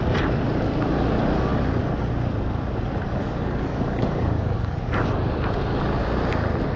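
An engine running steadily under way, with wind noise on the microphone.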